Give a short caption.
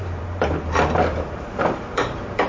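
A hammer strikes a brass drift held against a stuck pulley hub on a snowblower shaft, trying to drive the pulley back and break it free after penetrating oil. A few scattered knocks come first.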